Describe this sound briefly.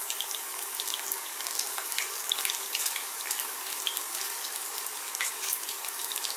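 Breaded chicken nuggets sizzling and crackling in shallow oil in a ceramic pan.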